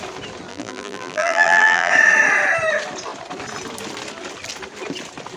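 A rooster crowing once: a single call of about a second and a half, starting about a second in.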